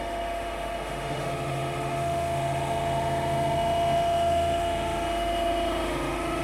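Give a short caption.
Steady hum of a hydraulic CNC press brake's electric pump motor running at idle, several steady tones held at an even level.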